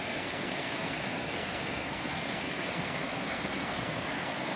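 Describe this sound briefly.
Mountain stream cascading over rocks into a pool.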